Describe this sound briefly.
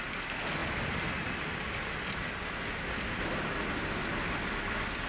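Submerged arc welding equipment running in a workshop: a steady, loud noisy hiss.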